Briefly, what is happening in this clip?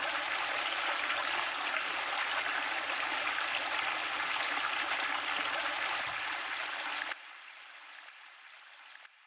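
Water running and splashing steadily down the rock cascades of a garden pondless stream and waterfall.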